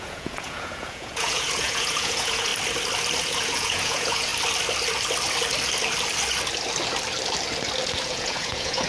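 Mineral spring water running from a small metal spout into a stone basin, a steady trickle that starts suddenly about a second in.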